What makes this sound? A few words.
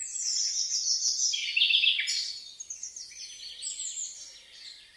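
songbird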